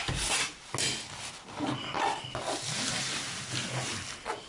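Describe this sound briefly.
Hands rubbing and smoothing a diamond painting canvas under its protective release paper, giving irregular rustling and scraping.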